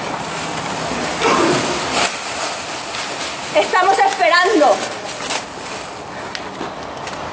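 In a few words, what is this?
applause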